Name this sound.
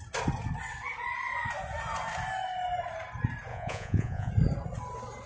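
rooster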